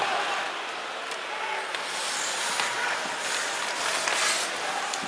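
Hockey arena ambience: a steady crowd murmur, with skate blades scraping the ice and a few sharp clicks of sticks and puck.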